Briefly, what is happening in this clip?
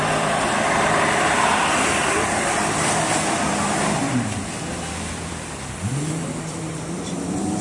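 Jet ski engine running hard to drive a flyboard's water jet, with the rush of spraying water. Its note shifts up and down.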